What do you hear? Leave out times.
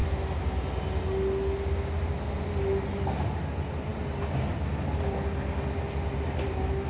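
Caterpillar long-reach excavator running under digging load.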